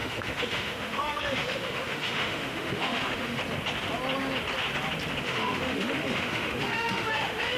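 Theatre audience applauding, a dense steady patter of many hands clapping, with scattered voices and shouts in the crowd, just after a sung carnival piece has ended.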